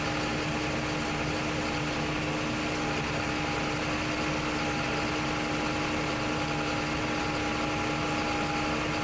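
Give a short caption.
John Deere 8100 tractor's six-cylinder diesel engine running steadily, heard from inside the cab, while pulling a John Deere 466 baler along a windrow.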